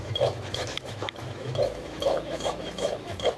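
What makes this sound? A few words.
chickpeas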